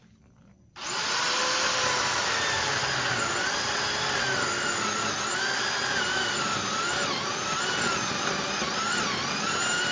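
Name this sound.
chainsaw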